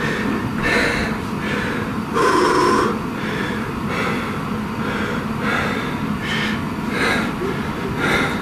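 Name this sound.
breathing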